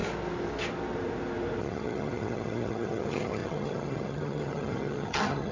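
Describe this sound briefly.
Steady hum of an M7 commuter railcar running, heard inside its small restroom.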